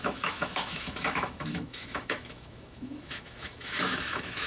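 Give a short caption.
Pages of a paper planner being leafed through by hand: a string of short rustles and flaps of paper.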